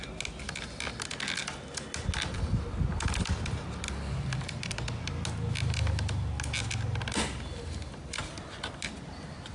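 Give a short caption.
Plastic clicks and taps of fingers working the clips of a car side mirror's plastic lamp assembly, pressed down to release its push lock: irregular sharp clicks scattered throughout.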